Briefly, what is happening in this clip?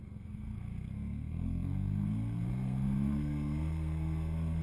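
Car engine and exhaust heard from a camera on the car's flank while driving.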